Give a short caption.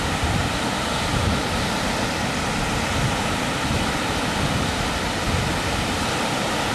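Waves breaking on a sandy beach in a steady wash of surf, with a low rumble of wind buffeting the microphone.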